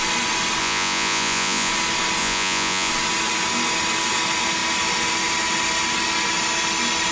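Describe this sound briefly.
CNC router spindle, a PwnCNC 2.2 kW, running with a V-bit as it carves a V-carve toolpath into PVC sheet.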